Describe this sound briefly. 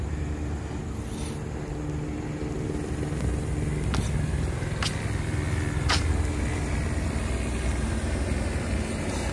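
Street traffic at night.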